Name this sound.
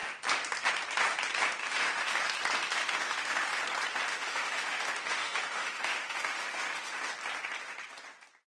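crowd applause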